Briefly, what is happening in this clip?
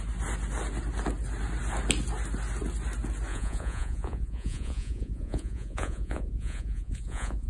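A kitten's claws scratching and rustling at a plush pet bed and its paper price tag: a run of short, scratchy rustles.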